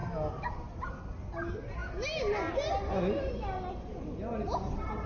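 Visitors' voices: children talking and calling out among adult chatter, with one high-pitched child's exclamation about two seconds in.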